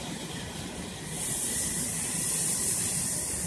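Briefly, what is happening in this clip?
Metal-cutting band saw machines running in a workshop: a steady mechanical noise.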